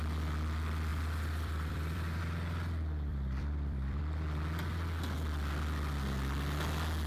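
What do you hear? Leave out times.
ARO 4x4's engine running hard and loud as it ploughs through deep snow, the revs dipping and climbing again several times as it works through.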